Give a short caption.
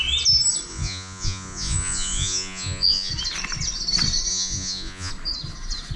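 Birds chirping and singing in many short calls and trills.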